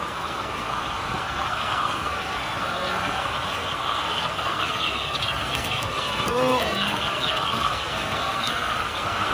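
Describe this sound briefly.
A dense chorus of broiler chicks peeping, many short high chirps overlapping without a break, from chicks huddled together against the cold.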